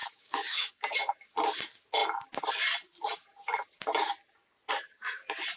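Wooden spatula scraping and tapping across a dry non-stick frying pan, stirring garlic cloves and red chillies roasting without oil: short, irregular scrapes with a few sharper knocks.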